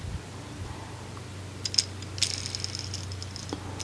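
Small plastic Beyblade driver (Drift) handled between the fingers: faint plastic clicks about halfway in, then a short light rattle as its free-spinning parts are turned.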